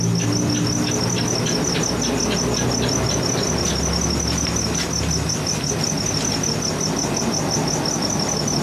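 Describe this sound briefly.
Crickets chirping in a steady, evenly pulsed high trill that keeps on without a break, over a low background rumble.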